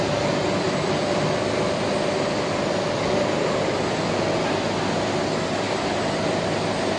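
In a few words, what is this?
machinery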